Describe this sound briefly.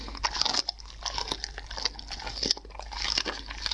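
A German Shepherd eating raw meat close to the microphone: continuous, irregular chewing and biting, with many sharp clicks.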